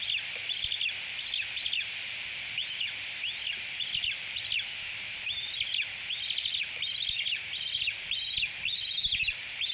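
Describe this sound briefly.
Bald eaglet food-begging at the nest.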